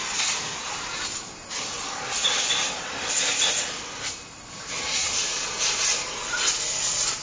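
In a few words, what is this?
pneumatic tool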